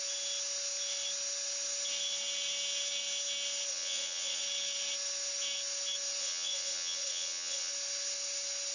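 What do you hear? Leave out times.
Powered engraving handpiece driving a graver tip into the metal of a coin. It gives a steady high-pitched machine whine with a lower hum, plus a buzz that switches on and off in short spells as cutting strokes start and stop.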